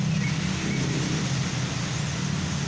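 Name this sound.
waves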